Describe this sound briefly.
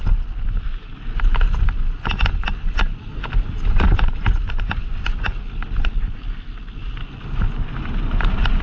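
Downhill mountain bike running fast over a loose dirt and gravel trail: steady tyre and wind rumble on the camera microphone, broken by frequent sharp clicks and rattles as the bike goes over rough ground.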